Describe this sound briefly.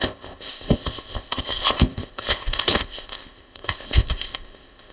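A sheet of A4 paper rustling and crinkling in irregular crackles as its corners are folded in and creased into triangles.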